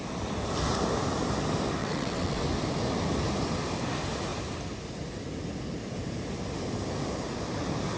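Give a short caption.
Sea waves breaking and washing up a sandy beach.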